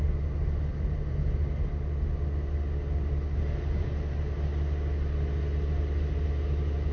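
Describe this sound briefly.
Dennis Trident double-decker bus heard from inside the passenger saloon on the move: a steady, deep engine drone with road and body noise, unchanging throughout.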